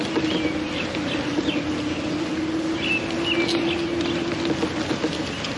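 A motor's steady whine, with rattling knocks over it and birds chirping, most clearly about three seconds in.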